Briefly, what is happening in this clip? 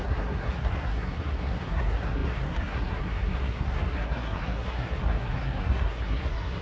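A tall wall of fire burning with a steady, deep rushing roar, unbroken throughout.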